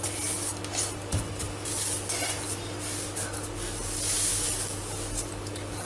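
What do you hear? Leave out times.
Hands rubbing and mashing crumbly besan laddoo mixture (roasted gram flour, ghee and powdered sugar) on a steel plate. Soft, irregular rustling and squishing.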